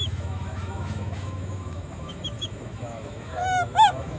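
A chicken gives two short squawking calls near the end, the second louder, with a few faint high chirps earlier.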